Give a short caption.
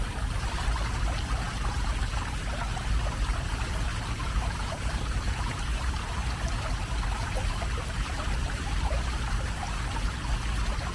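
A bell-shaped fountain jet splashing steadily onto its grated basin, with a low rumble underneath.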